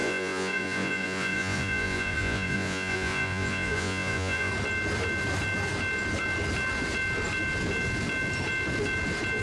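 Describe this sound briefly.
Freight cars of a coal train rolling past, a steady wheel-and-rail rumble, with a continuous high-pitched squeal held over it.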